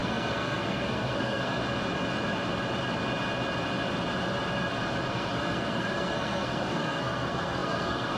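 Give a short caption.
Steady jet engine and airflow noise heard inside an F-35's cockpit in flight.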